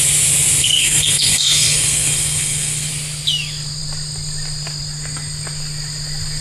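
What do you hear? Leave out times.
Insects droning in high, steady chorus, changing in pitch and loudness at several cuts.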